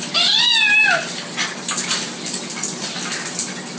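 Kitten meowing once, a single call of about a second that rises and then falls in pitch, followed by a few short clicks.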